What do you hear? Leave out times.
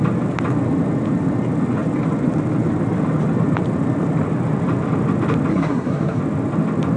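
Steady low rumble of a car driving at road speed, heard from inside the cabin, with a few scattered light clicks and ticks.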